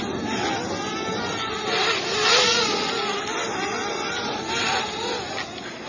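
DJI Spark quadcopter's propellers whining, the pitch wavering up and down as the motors speed up and slow.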